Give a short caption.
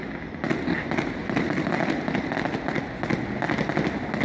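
Fireworks display.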